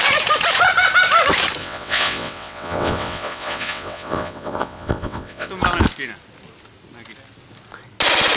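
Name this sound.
airsoft rifle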